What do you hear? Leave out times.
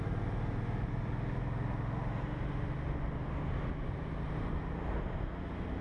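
Motorcycle engine running at road speed, its pitch rising several times as it pulls up through the gears, under heavy wind rush on the microphone.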